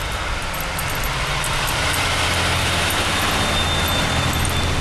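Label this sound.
vehicle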